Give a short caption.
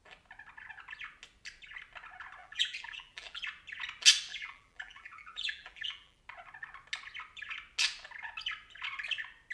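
Budgerigar chattering: a quick, continuous run of warbled chirps and chatter, broken by brief pauses. A few sharp, high squawks stand out above the rest.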